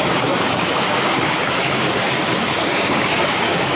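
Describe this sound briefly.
Steady rushing of flowing water.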